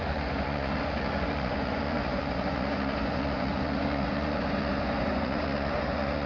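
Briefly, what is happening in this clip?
2016 Bobcat E42 mini excavator's four-cylinder turbo diesel engine running.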